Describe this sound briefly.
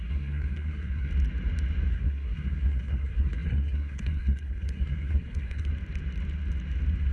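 Car driving on wet streets, heard through a GoPro mounted on the bonnet: a steady deep rumble of engine, tyres and wind buffeting the camera, with scattered light ticks of raindrops striking the camera.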